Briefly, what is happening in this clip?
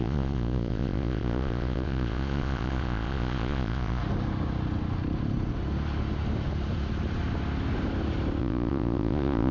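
Motorcycle engine running at riding speed, heard from the rider's seat.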